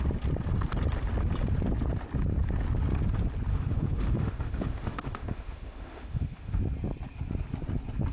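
Mountain bike descending a rough dirt trail at speed: a steady rumble of wind on the camera microphone and tyres on dirt, with frequent clicks and clatter from the bike jolting over bumps.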